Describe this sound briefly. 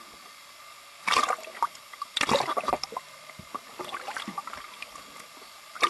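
Seawater splashing and gurgling against a camera housing bobbing at the surface: irregular slaps and sloshes, heard from half under the water line, over a faint steady tone.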